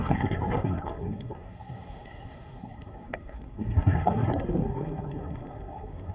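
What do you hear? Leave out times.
Scuba diver breathing through a regulator underwater.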